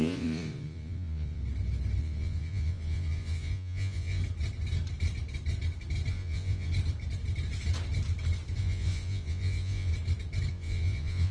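Dodge Charger 'General Lee' engine running after a cold start: a quick rev right at the start rises and falls back, then it settles into an uneven, pulsing idle.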